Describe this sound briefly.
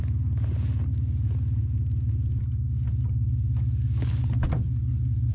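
Toyota Tacoma pickup's engine running under load, heard from the open truck bed.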